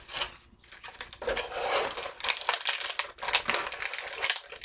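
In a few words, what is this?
plastic packaging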